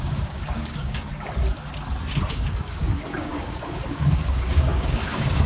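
Water trickling and sloshing at the side of a drifting boat, under an uneven low rumble of wind on the microphone, with a few faint sharp ticks near the middle.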